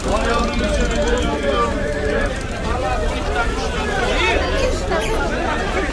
Istanbul Galata Bridge soundwalk
recording of the walk from the market tunnel on to the lower deck of the bridge